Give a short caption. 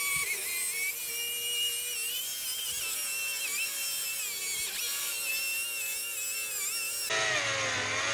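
Cordless circular saw, running in a guide track, ripping through a panel of wooden door boards.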